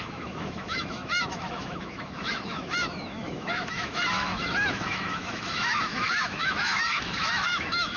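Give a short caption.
A flock of snow geese calling.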